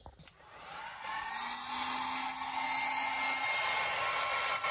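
Electric heat gun blowing steadily, fading in from about a second in, with a fan whine over the rush of air.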